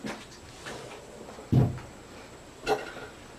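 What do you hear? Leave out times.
Scattered knocks and clicks of small craft items being handled and set down on a table.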